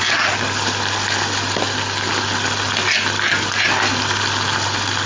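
Tomato-and-egg stew sizzling steadily in a saucepan while a spoon scrapes blended garden egg paste into it, with a few short scraping strokes and one sharp click about one and a half seconds in.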